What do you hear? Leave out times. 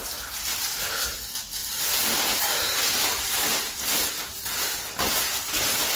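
Black plastic bag rustling and crinkling faintly in the hands as it is cut and opened out.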